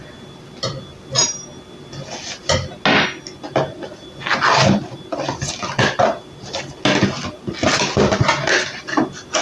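Cardboard box being opened by hand, close to the microphone: irregular knocks and scrapes of the box, then the lid folded back and the paper wrapping inside rustling, in a series of short crinkles.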